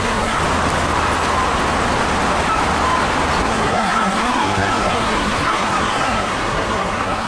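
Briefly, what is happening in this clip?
Steady city road traffic at a street intersection.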